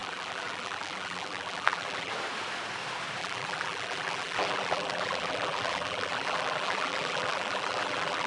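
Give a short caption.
Steady rush of flowing stream water, with a few brief sharp clicks over it.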